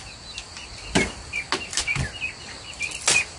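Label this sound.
knocking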